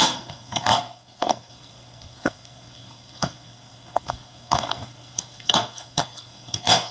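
Plastic DVD cases being handled: sharp plastic clacks and clicks, the two loudest about half a second in, then scattered lighter clicks and a cluster of taps near the end.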